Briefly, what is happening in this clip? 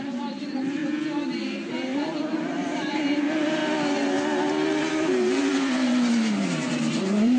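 Several off-road race-car engines revving on a dirt track, their pitch rising and falling as they accelerate and lift off for corners.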